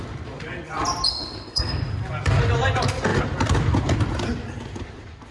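Basketball bouncing and sneakers on a hardwood gym floor, echoing in a large gym. Short high sneaker squeaks come about one to one and a half seconds in, and the sharpest knock comes a little under two and a half seconds in.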